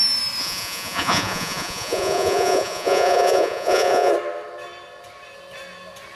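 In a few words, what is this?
steam locomotive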